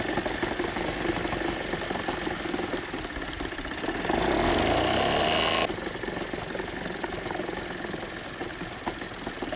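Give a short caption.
1992 Yamaha 4 hp two-stroke outboard running on a newly fitted replacement carburetor, its lower unit in a bucket of water.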